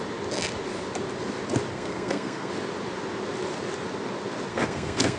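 Scissors cutting through packing tape along the seam of a cardboard box: a few short, sharp snips and scrapes over a steady background hiss.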